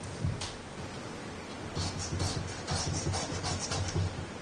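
A coin scraping the latex coating off a scratch-off lottery ticket in short, quick strokes, about four a second, starting about two seconds in.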